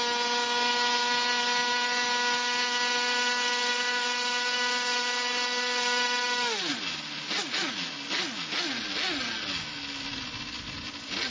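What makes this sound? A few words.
model airplane engine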